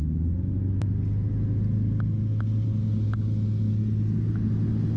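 Outboard motor pushing a small aluminium jon boat, running steadily at speed after spinning up: a loud, even low drone, with a few faint ticks.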